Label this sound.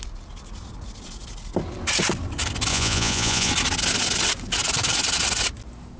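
sanding sponge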